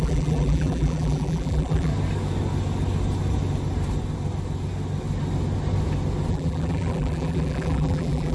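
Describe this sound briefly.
MAN Lion's City G (A23) articulated bus's diesel engine idling steadily while the bus stands still.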